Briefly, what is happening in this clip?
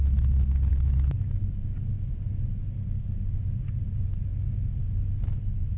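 Rotax 912iS four-cylinder flat engine and propeller of a Sling 2 light-sport airplane running at taxi power, heard from inside the cockpit as a steady low drone.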